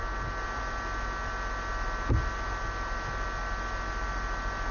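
Steady electrical hum with a faint high whine in the recording, and a single short thump about two seconds in.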